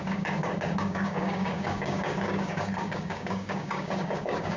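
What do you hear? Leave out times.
Shaving brush whisked round a bowl, working shaving soap into lather: a continuous wet, crackly swishing made of many quick small clicks, over a faint steady low hum.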